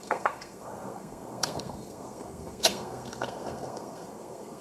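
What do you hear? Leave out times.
Close-up chewing and biting of chicken wings and cornmeal dhido eaten by hand.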